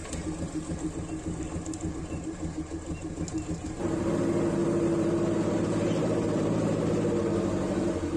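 Daihatsu Espass 1.3 van's four-cylinder petrol engine running at a steady idle, then from about four seconds in running louder and higher at a steady pitch for about four seconds before falling back to idle near the end.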